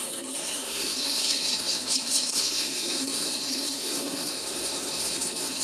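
150-grit sandpaper rubbing on a maple pen blank spinning on a wood lathe: a steady sanding hiss over the even hum of the lathe running a little above 700 RPM. The sanding hiss gets louder about a second in as more pressure goes on.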